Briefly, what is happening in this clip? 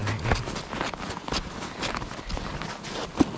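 Footsteps crunching through snow, with irregular scrapes and knocks of gear being carried.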